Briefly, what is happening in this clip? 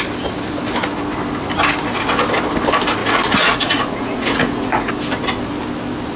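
Computer cables being handled and pushed into place behind a PC case: scattered light clicks and rustles of wire and plastic.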